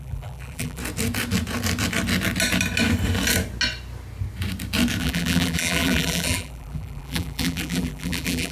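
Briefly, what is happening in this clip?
A knife sawing through a banana, peel and all, on a ceramic plate, in four bursts of quick sawing strokes.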